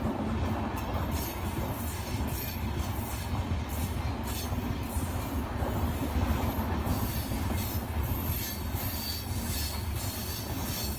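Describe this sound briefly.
Indian Railways express train passing at speed: a steady rush and rumble of its coaches' wheels on the rails, with clacks over the rail joints.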